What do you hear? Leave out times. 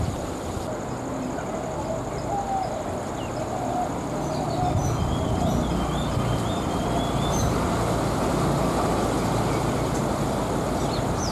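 Outdoor ambience: a steady high-pitched insect drone with scattered short bird chirps over a hazy background.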